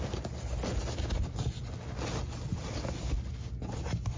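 Crumpled paper towels rustling as a hand digs through them in a foam-lined cardboard box, with scattered thumps and knocks from the box being handled.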